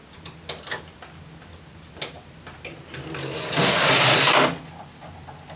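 Knitting machine carriage pushed across the metal needle bed: a sliding rush that builds for about a second and a half and stops abruptly. Before it come a few light clicks as needles are handled.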